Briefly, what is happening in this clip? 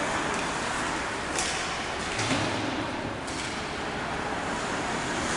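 Ice hockey play: skate blades scraping and hissing on the ice.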